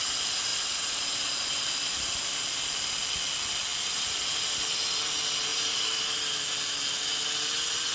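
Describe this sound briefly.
Handheld electric stone cutter with a diamond blade wet-cutting through a pale stone slab.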